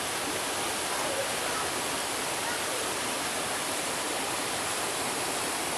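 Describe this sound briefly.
Small waterfall pouring into a rock pool: a steady, even rush of falling water that does not change.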